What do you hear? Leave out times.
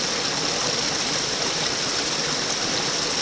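Water running steadily through a breached beaver dam, an even rushing hiss with no breaks.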